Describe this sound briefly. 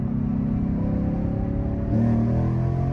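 2018 Ford Mustang GT's 5.0-litre V8, running an E85 tune, accelerating hard as heard from inside the cabin: the engine note climbs in pitch.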